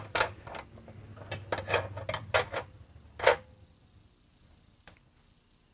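Hand tools and metal engine parts clinking as they are handled: a quick, irregular series of sharp clicks over the first three and a half seconds, the loudest near the end of the run, then one faint click.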